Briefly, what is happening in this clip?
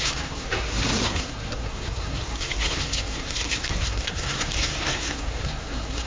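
A man eating a meal: chewing and biting into bread, with small irregular clicks of a fork against the food tray over a low steady hum.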